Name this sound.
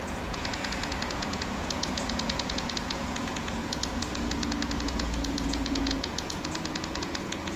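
remote control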